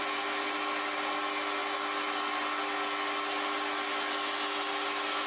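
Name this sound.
metal lathe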